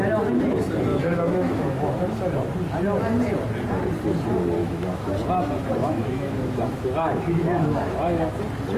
Villars-sur-Var, France - Relaxed weekend café ambience
Sitting in the square in Villars Sur Var, you can hear people sitting and talking outside the cafe to the right, and in the distance in the centre people standing and talking outside the church. You can also faintly hear a fountain, and occasional cars winding around the roads.
Recorded on a Zoom H4n internal mics.
20 February 2016